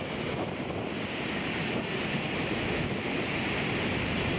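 N700-series Tokaido Shinkansen train running past at speed on a concrete viaduct: a steady rushing noise with a hiss on top, growing slightly louder.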